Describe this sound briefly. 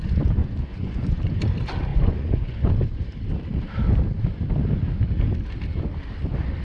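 Mountain bike rolling fast along a dirt singletrack, heard as a rough rumble of tyres and trail vibration with wind buffeting the camera's microphone, and a few sharp clicks or rattles from the bike.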